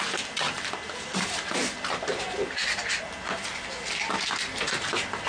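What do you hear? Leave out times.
Irregular sharp clicks and crackles of fuel and paper being handled at a charcoal-and-wood hearth, with no steady rhythm, as the fire is made ready for lighting.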